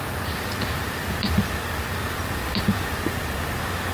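Two computer mouse clicks about a second and a quarter apart, each a quick double click of button press and release, over near silence.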